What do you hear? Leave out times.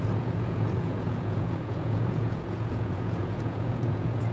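A steady low hum with a faint hiss over it and no distinct separate sounds.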